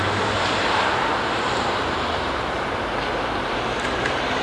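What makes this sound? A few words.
locomotive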